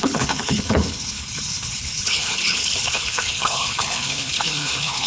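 A few sharp knocks in the first second, then a steady hiss, with a higher-pitched hiss joining about two seconds in.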